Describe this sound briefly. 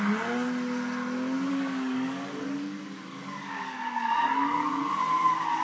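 Two BMW cars drifting round a roundabout: engines revving, their pitch rising and falling, with tyres squealing.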